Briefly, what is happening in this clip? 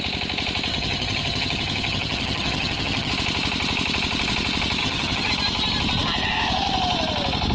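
An engine running steadily nearby with a fast, even knocking beat.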